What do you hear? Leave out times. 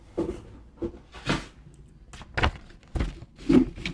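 A crinkly packet being handled and torn open.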